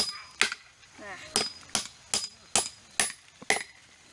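Hammer driving the nail of a nail-on electric fence insulator into a post: two sharp strikes, a short pause, then six more at a steady two or three a second, each with a brief metallic ring.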